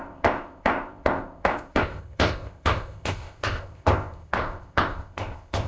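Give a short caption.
Hand hammer striking and breaking saw-cut pieces of a concrete floor slab.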